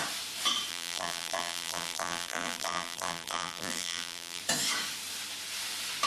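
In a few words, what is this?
frying rice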